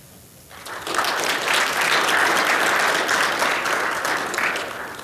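Audience applauding, building up about a second in and dying away near the end.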